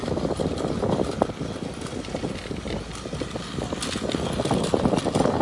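Battery-powered Plarail toy train running on plastic track, a steady rattling whir from its motor and gears with many small clicks from the wheels on the track.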